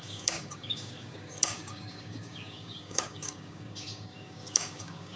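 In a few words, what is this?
scissors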